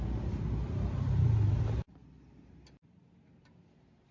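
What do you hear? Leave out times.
A motor vehicle engine rumbles, growing louder.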